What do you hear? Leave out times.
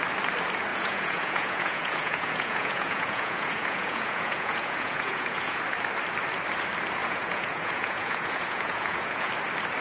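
Audience applause.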